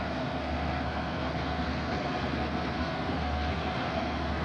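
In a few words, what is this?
freight train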